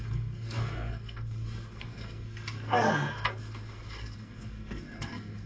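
Metal clinking and knocking of tools and parts over a steady low hum, with a short falling, sliding tone about two and a half seconds in.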